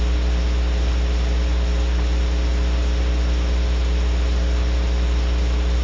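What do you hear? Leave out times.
Steady electrical mains hum with a faint hiss.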